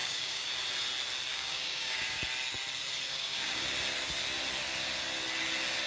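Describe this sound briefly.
Handheld angle grinder with a cut-off disc cutting through steel bars, a steady high grinding whine.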